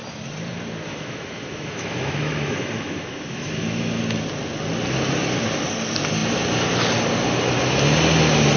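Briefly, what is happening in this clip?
Lifted 2008 Toyota Tacoma 4x4 pickup's engine revving up and falling back again and again as it drives a dirt trail, heard from outside the truck.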